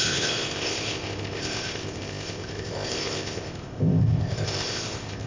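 Puffed rice (muri) poured from a plate into a glass bowl, the dry grains rattling into the glass and onto the table. The pour thins out after about three seconds, and a second, shorter rush follows about four seconds in.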